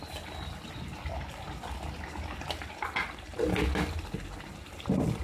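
Chicken curry simmering in an aluminium pan on a gas burner, bubbling softly. A few sharp clicks come about three to four seconds in, and another short one near the end.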